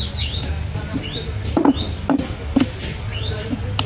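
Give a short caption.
A heavy cleaver chopping goat meat on a wooden block: about ten sharp knocks, irregularly spaced.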